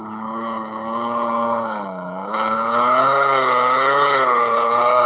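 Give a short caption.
Toyota FJ Cruiser's 4.0-litre V6 revving hard under load as it powers up a sand dune.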